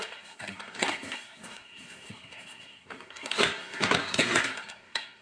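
Cardboard box flaps and plastic packaging rustling and scraping as a toy airplane is pulled out of its box by hand, in irregular bursts with small knocks, loudest about three and a half to four and a half seconds in.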